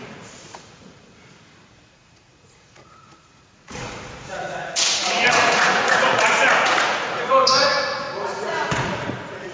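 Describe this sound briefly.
A basketball bouncing on a hardwood gym floor, each thud ringing on in the hall, with people's voices.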